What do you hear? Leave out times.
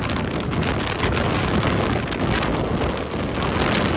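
Strong wind buffeting the microphone, over small waves breaking on a shingle beach.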